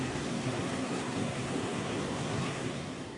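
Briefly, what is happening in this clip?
Water from a tiered brick fountain's jets splashing into its basin, a steady dense rushing noise.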